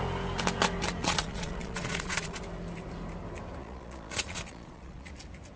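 Prairie dogs nibbling on puffed rice cakes: faint, irregular crisp crunches, a burst of them in the first half and a few scattered ones later, over a low steady hum.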